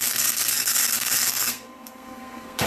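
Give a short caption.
Wire-feed welder arc welding power-ball cups onto steel C-channel brackets.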